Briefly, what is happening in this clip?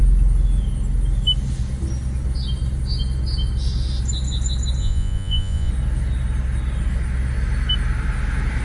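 Low steady hum of a stopped car idling, heard from inside the cabin.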